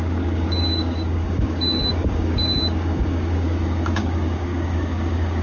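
Frigidaire 5000 BTU window air conditioner beeping four times, about once a second, as it takes button presses from its remote, over a steady low hum from the unit running on low fan with the compressor not yet on. A sharp click about three and a half seconds in.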